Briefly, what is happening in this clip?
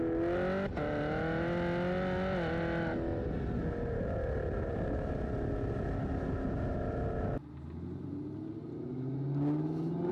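Supercharged 6.2-litre LT4 V8 of a Chevrolet Camaro ZL1 with Kooks long-tube headers and an AWE exhaust, under throttle: revs climbing and falling several times as it accelerates through the gears.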